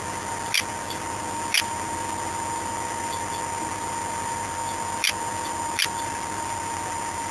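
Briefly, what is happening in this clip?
Computer mouse button clicks: about a dozen single sharp clicks at irregular intervals, over a faint steady tone and hiss.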